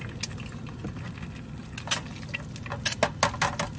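An egg frying in oil in a pan on a butane burner, a steady sizzle with scattered pops and crackles that come thicker in the second half.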